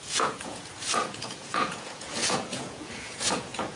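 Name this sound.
cleaver chopping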